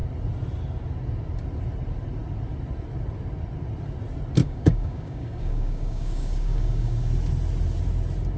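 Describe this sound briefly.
Low, steady rumble of a car's engine and tyres heard from inside the cabin while driving.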